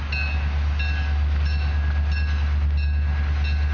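A railroad bell ringing evenly, about three strokes a second, over a steady low rumble as the train approaches.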